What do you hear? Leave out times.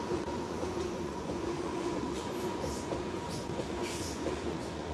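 Red S-tog electric commuter train passing on the tracks below, with a steady hum and a few sharp clicks of the wheels on the rails.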